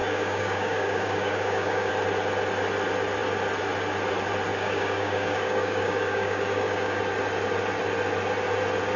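Electric knife-grinding machine with a lac-bonded grinding wheel running steadily: an even motor hum under a whirring hiss, with no grinding contact heard.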